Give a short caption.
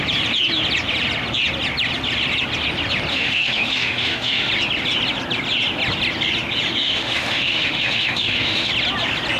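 A large colony of purple martins calling: a dense, steady chorus of many overlapping chirps from hundreds of birds.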